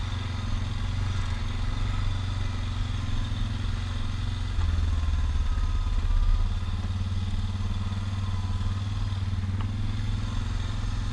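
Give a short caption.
Suzuki KingQuad ATV's engine running under way, heard from on board, with mild rises and dips in engine speed as the throttle changes.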